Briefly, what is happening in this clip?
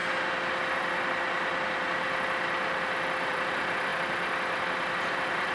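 Fire truck diesel engine running steadily: a loud, constant drone with a steady hum.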